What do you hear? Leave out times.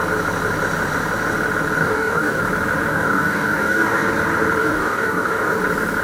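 Toyota Land Cruiser engine running at low revs while the four-wheel drive crawls along a sandy off-road track, the engine note rising and falling slightly.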